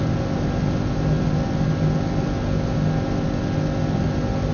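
Steady low mechanical hum with a few faint held tones, unchanging throughout.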